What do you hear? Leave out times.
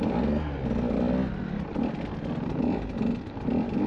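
KTM EXC enduro motorcycle engine revving up and down close by, heard from on the bike.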